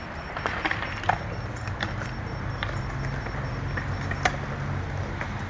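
Skateboard wheels rolling on concrete: a low, steady rumble from about a second in, with scattered sharp clicks.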